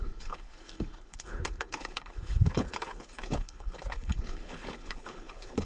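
Footsteps and trekking-pole tips clicking and crunching on loose scree and bare rock while scrambling up a steep slope, an irregular run of sharp knocks. There is a louder low thud about two and a half seconds in.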